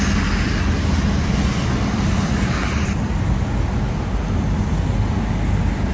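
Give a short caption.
City bus engine running as the bus pulls away from a stop.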